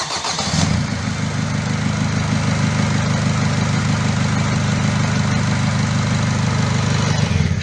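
Nissan Qashqai 2.0 dCi four-cylinder diesel engine starting: it fires up abruptly and catches within about a second. It then idles steadily with an even low drone for about seven seconds, and stops near the end when it is switched off.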